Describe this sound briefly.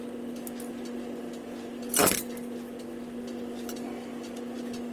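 Small brass clock parts clicking and clinking as a cuckoo clock movement is taken apart by hand, wheels and levers lifted from between the plates and set down. A scattering of short clicks.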